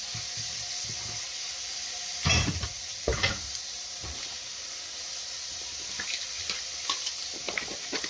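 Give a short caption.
Mushrooms and zucchini frying in oil and butter in a skillet, a steady sizzle.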